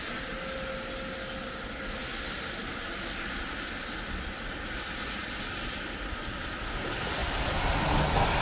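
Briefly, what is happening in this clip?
Steady hiss of steam from Norfolk and Western 611, a J-class 4-8-4 steam locomotive.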